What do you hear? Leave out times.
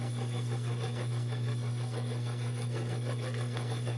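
1937 South Bend metal lathe running with a steady motor hum while a carbide-tipped cutter turns down 2-inch aluminum bar stock.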